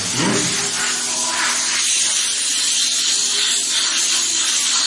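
Small gravity-feed paint spray gun hissing steadily as compressed air sprays paint onto a wall, with a faint low steady hum underneath.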